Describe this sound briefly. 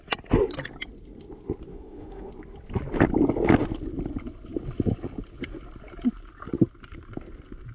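Underwater sound through an action camera's housing: a low rush of moving water and gurgling, dotted with many sharp clicks and pops.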